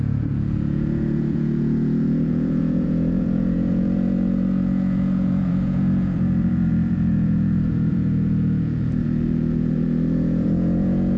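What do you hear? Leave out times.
A 2022 Ducati Hypermotard 950 SP's 937 cc L-twin engine under way, its pitch rising and falling several times as the rider accelerates and backs off the throttle.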